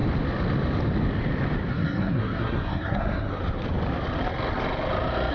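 Steady wind noise on the microphone with a motorcycle engine, the Yamaha Factor 150, running underneath.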